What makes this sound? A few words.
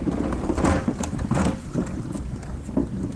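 wind noise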